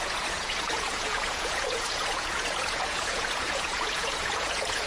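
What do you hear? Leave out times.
River water flowing steadily: an even, continuous wash of running water with fine flickers of small splashes and trickles.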